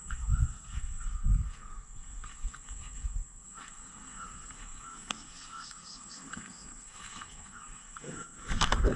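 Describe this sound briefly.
Rainforest ambience: a steady high-pitched insect buzz, with a rapid pulsing trill and bird calls through most of it. Irregular low rumbles and bumps run underneath.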